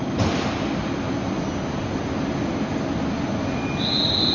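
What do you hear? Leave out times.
Steady hum of a standing Siemens ES64U4 (class EU44) electric locomotive.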